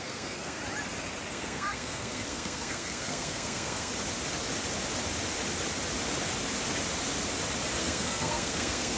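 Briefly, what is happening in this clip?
Waterfall pouring through a narrow rock gorge.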